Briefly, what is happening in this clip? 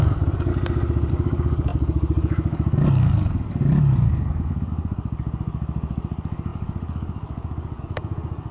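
Sport quad (ATV) engine running as the machine rides in loose sand, the throttle opening and easing off again and again.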